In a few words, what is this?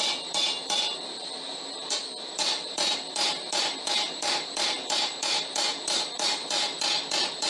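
hammer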